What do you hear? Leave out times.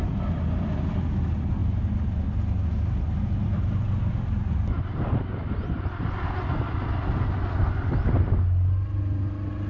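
Auto-rickshaw (tuk-tuk) engine running steadily, heard from inside the open cab with road and wind noise.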